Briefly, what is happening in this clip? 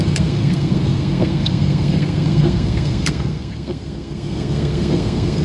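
Inside a moving car on a wet road in rain: a steady rumble of engine and tyres, with rain on the windshield and a few sharp ticks.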